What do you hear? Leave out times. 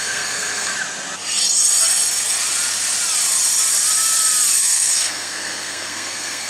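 A Festool TS 55 REQ plunge-cut track saw is cutting through a wooden plank. A few light clicks and taps come first.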